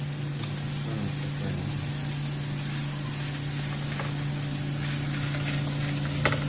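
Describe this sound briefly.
Meat and onions sizzling as they fry, a steady hiss over a steady low hum.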